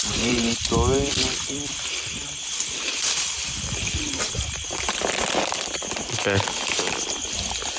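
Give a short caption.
Soft voices in short bursts.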